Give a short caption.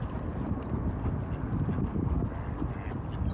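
Mallard ducks quacking.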